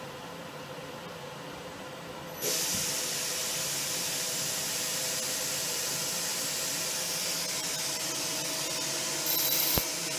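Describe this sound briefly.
Leadwell V-50L vertical machining centre running its automatic tool-setting cycle.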